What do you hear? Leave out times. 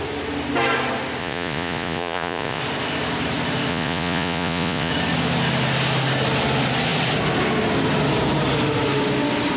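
Freight train with diesel locomotives approaching and passing, their engines running loudly and steadily.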